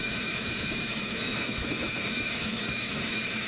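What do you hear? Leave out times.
Vacuum cleaner motor running steadily with a high whine while cleaning a pickup's carpet and door sill.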